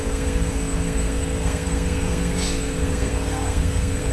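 Steady low rumble with a constant electrical hum: the background noise of a lecture room, with a couple of faint ticks.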